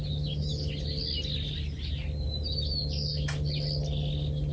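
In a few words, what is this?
birds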